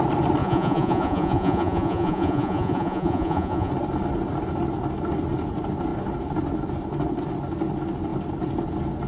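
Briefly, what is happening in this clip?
Small single-cylinder oscillating (wobbler) live-steam model engine running fast and smooth, with a rapid, even ticking beat that slowly grows quieter.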